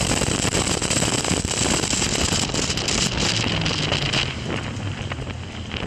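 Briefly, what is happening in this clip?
Caterham Seven race car at speed, heard onboard: wind rush on the microphone over a steady engine drone.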